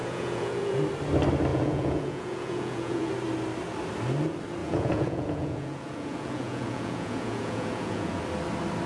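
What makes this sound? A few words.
car exhaust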